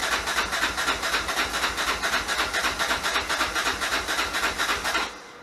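Yamaha Raptor 660 ATV's single-cylinder four-stroke engine, rebuilt to 686 cc, spinning with rapid, even pulses and a hissy rasp during the first start attempt after the rebuild. It stops about four and a half seconds in.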